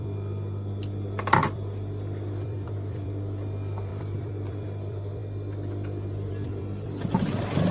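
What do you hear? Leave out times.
Juki DDL-8700 industrial lockstitch sewing machine's motor humming steadily while the needle is at rest.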